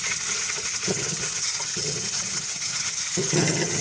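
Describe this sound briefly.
Chopped onions sizzling in hot oil in a stainless steel wok, a steady frying hiss. A wooden spatula stirs and knocks against the pan a few times, and chopped tomatoes are added and stirred in while the sizzling carries on.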